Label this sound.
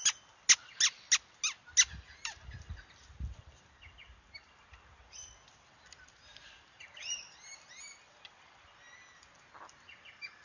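galah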